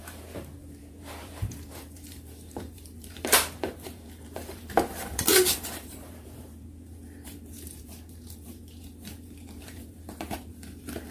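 Kitchen knife cutting through a block of pressed pig's-head meat on a metal tray: scattered tearing and crackling sounds with a few louder clicks and scrapes about three and a half to five and a half seconds in, over a steady low hum.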